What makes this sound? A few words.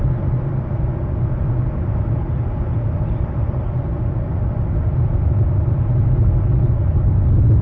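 wind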